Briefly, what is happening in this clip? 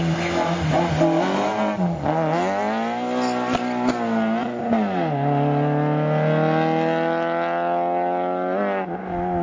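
Hillclimb race cars accelerating hard up a mountain road one after another at full throttle. Their engine notes climb through the revs and drop back at each gear change.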